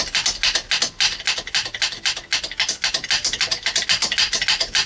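Air-over-hydraulic ram's air-driven pump chattering with rapid, even clicks as it pumps the ram up under pressure, testing a freshly replaced bottom seal that had let the ram retract.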